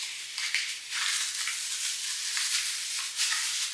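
Soft, uneven crinkling and rustling of small product packaging being handled and opened.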